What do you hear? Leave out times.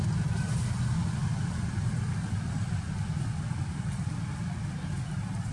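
A steady low rumble.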